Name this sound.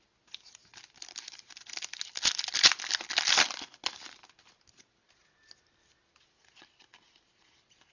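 card pack wrapper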